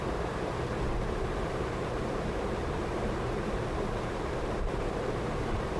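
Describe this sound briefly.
Steady background hiss and low hum picked up by an open microphone.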